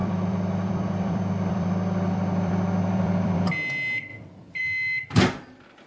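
Hinari microwave oven running with a steady hum, which stops as the countdown ends, followed by two beeps signalling the end of the cooking cycle. The door latch then clicks open.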